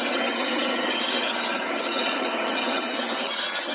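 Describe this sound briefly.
Small table saw with a brazed-tooth circular-saw blade running with a steady hum.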